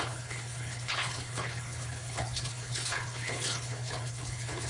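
Scattered light metal clicks and clinks of a hand wrench working the nut on a truck's exhaust pipe clamp, a few each second, over a steady low hum.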